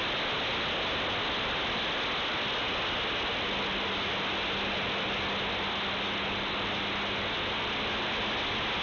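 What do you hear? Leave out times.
Loud, steady rush of wind and propeller noise picked up by a wing-mounted camera on a radio-controlled Yak 54 model plane in flight, with a faint motor tone underneath that steps in pitch a few times.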